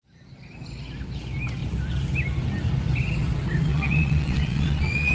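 Outdoor ambience fading in after a moment of silence: birds chirping with short, scattered calls and one longer whistle near the end, over a low, steady rumble.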